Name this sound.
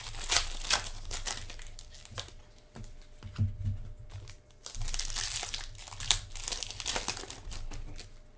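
card pack wrapper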